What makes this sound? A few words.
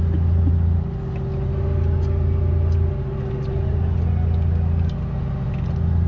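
boat engine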